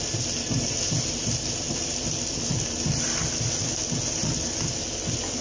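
Raw banana and sago cutlets shallow-frying in hot oil on a flat pan, with a faint, steady sizzling hiss.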